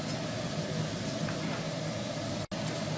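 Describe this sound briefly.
Chicken and vegetables sizzling on a hot teppanyaki flat-top griddle, over a steady hum, with a few clicks of a metal spatula against the steel.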